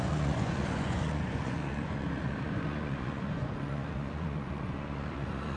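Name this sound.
vehicle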